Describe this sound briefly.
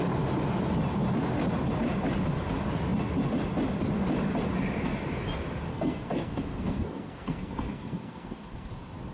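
A JR 381 series limited express electric train passes close by and runs away, its wheels clacking over the rail joints.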